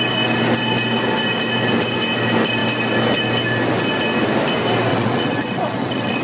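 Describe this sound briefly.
Small park train running with its open passenger cars: a steady engine hum under rapid, irregular rattling of the cars as they ride along.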